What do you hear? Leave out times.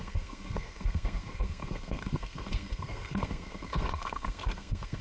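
Footsteps of a person walking on thin snow over pavement, dull thuds at a steady walking pace.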